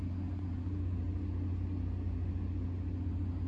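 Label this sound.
vehicle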